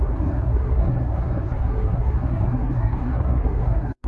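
Large truck running at steady road speed, heard from inside the cab: an even low engine drone with tyre and road noise. The sound cuts out completely for a split second near the end.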